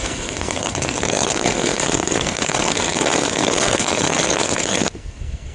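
Rain falling on a wet tarp and tent fly overhead: a dense, uneven patter of drops striking the fabric. It cuts off abruptly about four and a half seconds in, leaving only faint background sound.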